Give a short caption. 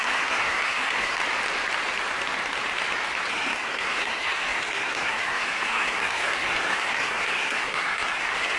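Audience applauding: many hands clapping in a dense, steady patter that holds throughout.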